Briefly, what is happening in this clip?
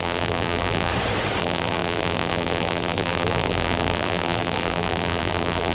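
A shallow rocky stream rushing steadily over stones.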